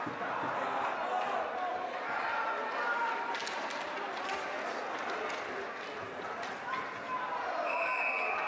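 Ice hockey rink sound: crowd chatter, a run of sharp stick-and-puck clacks about three and a half seconds in, and a short referee's whistle blast about seven and a half seconds in that stops play.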